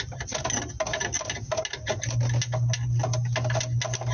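Ratchet wrench clicking in quick, irregular strokes, metal on metal, as the brake master cylinder's nuts and fittings are loosened. A steady low hum comes in about two seconds in.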